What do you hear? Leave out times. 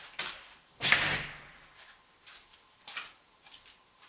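Irregular knocks and clicks.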